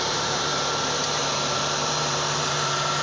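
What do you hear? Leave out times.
Kubota M135X tractor's diesel engine running steadily under load while pulling a seven-shank subsoiler.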